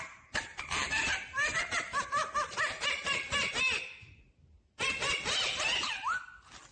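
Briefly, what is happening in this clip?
Rose-ringed parakeet chattering in quick, squeaky rising-and-falling notes, mixed with sharp clicks as its beak crunches corn kernels.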